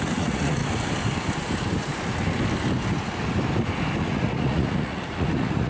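Airbus A320's CFM56 turbofan engines at takeoff thrust, a loud, steady, deep rumble with a hiss above it as the airliner lifts off and climbs away.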